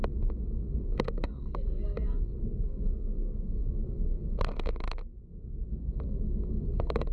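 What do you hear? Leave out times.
Car interior noise while driving at town speed: a steady low rumble of engine and tyres on the road, with frequent small clicks and knocks. Voices are heard at times over it.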